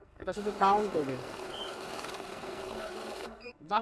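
Electric banknote counting machine running a stack of taka notes through its rollers: a steady fast rush of notes feeding through, starting about half a second in and cutting off suddenly about three seconds later as the count finishes.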